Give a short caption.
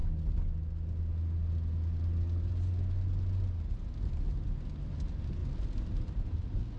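Honda car heard from inside the cabin, pulling away and accelerating.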